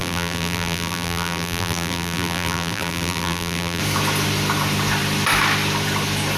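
Soft wet squishing and small clicks from gloved hands working at a whelping poodle on absorbent pads, with one sharper click about five seconds in. A steady low hum runs underneath.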